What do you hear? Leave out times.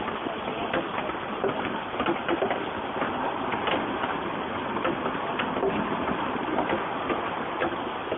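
Heavy rain falling: a steady hiss with irregular sharp ticks of drops striking hard surfaces close by.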